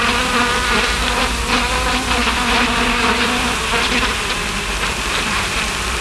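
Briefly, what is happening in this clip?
A swarm of bees buzzing.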